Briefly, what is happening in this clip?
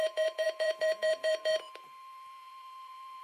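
Midland WR-300 weather radio sounding its alert siren on receiving a NOAA Weather Radio Required Weekly Test.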